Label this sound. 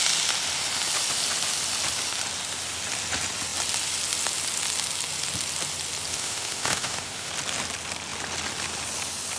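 frying pan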